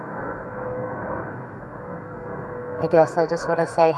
Ritournelle, London
to be continued